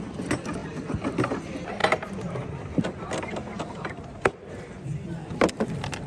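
Aluminium equipment case and its metal parts clanking and knocking as they are handled, a string of sharp, irregular knocks with the loudest about one and a half seconds in and just before the end, over a low murmur of street background.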